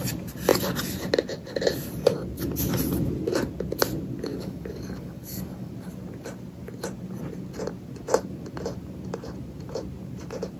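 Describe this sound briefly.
Fingertips and nails tapping and scratching on the engraved wooden back of a bamboo hairbrush: a long run of faint irregular clicks.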